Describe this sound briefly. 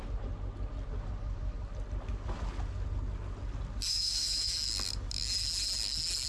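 Boat engine running steadily at trolling speed, a continuous low rumble.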